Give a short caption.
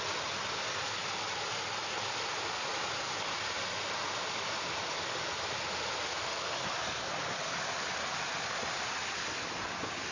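Water rushing steadily through the overflow of a small pond's dam.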